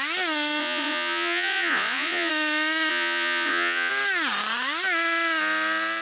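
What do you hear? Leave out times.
Husqvarna chainsaw running at high revs, bucking a birch log.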